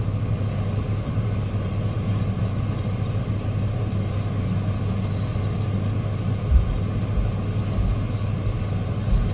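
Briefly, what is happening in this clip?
Steady low mechanical hum from a running machine.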